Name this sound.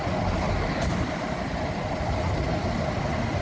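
fire truck engine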